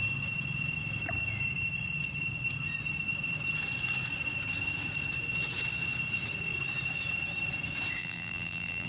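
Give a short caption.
Steady, high-pitched drone of insects in the forest, unchanging throughout, over a low rumble.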